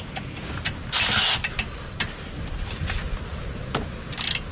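Hand ratchet working the bolts of an ATV's chain case cover: scattered metal clicks and knocks, with a loud rasping burst about a second in and a shorter one near the end.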